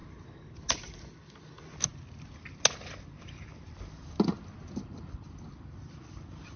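Dry sticks being handled and laid for a fire: four sharp cracks about a second apart, then a fainter one, over a low steady outdoor background.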